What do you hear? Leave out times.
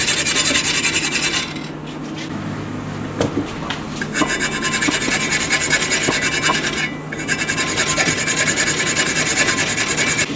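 A flat steel hand file rasping back and forth across a wooden knife handle and its rivets.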